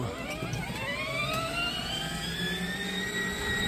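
Electric drive motors of a 24 V ride-on toy tractor whining as they run up to speed, the pitch rising over the first couple of seconds and then holding steady. The tractor is running on a DeWalt power-tool battery through a step-up converter after the repair.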